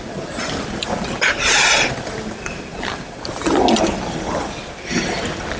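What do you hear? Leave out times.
Effortful grunts and hard breaths through a set of arm curls on a plate-loaded preacher-curl machine, with scattered knocks and clicks from the machine.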